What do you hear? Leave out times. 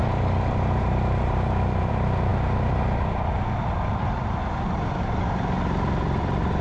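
Royal Enfield Himalayan's single-cylinder engine running at a steady, unhurried road speed, with a constant rush of wind and road noise over it.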